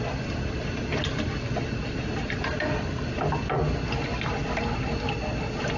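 A whisk stirring thick red chile sauce in a pan, with light scattered clicks and taps of the whisk against the pan; the clearest knocks come about one, two and a half and three and a half seconds in.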